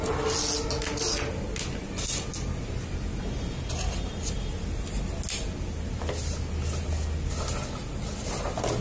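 Handling noise on a tabletop: a hair trimmer and its charging cable being moved and picked up, giving a scatter of light clicks, taps and rustles, the sharpest about five seconds in, over a low steady hum.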